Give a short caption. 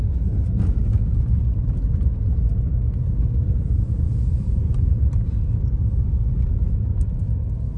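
Ford Bronco driving along a dirt trail, heard from inside the cabin: a steady low rumble of engine and tyres on the dirt, with a few light clicks.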